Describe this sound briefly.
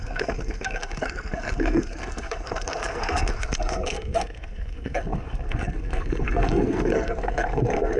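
Water gurgling and sloshing around a diver swimming in the sea.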